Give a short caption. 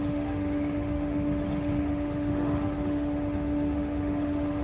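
Hydraulic power unit running steadily to work a test cylinder: an even, unchanging hum-whine at one pitch.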